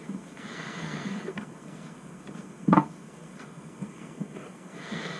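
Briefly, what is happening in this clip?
Scattered small clicks and taps of a screwdriver and small metal and plastic parts being handled while the printer's extruder motor assembly is taken apart.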